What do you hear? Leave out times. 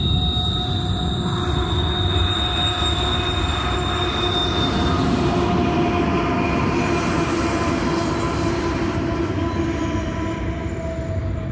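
Double-stack intermodal freight train rolling past with a constant rumble and a steady high-pitched wheel squeal.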